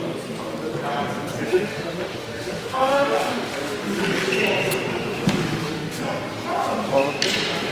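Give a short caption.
Chestnut fighting canes of a canne de combat bout swishing and clacking in a few sharp cracks.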